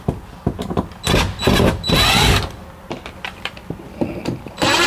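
Cordless drill/driver backing screws out of a wall access panel, running in several short bursts with small clicks of handling between them.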